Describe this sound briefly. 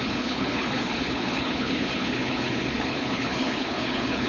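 Steady hum with an even hiss from a running saltwater reef aquarium's pumps and water circulation.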